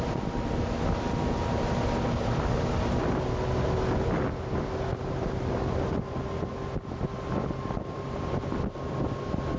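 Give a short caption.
Small outboard motor running under way on an aluminium boat, with heavy wind buffeting the microphone and water rushing past the hull.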